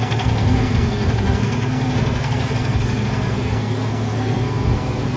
Friedrichshain, Berlin, Germany - unknown artist with trumpet drone by the Berlin Wall & jackhammer in a distance
recording of an unknown artist playing trumpet with effects by the Berlin Wall, also sound of the jackhammer in a distant construction side, to me perfect soundtrack of a Berlin now
14 July 2014